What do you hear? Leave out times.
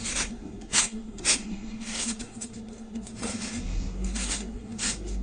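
3D-printed PETG plastic twisty puzzle clicking and scraping as its interlocking circles are turned by hand: a run of short, irregular clicks.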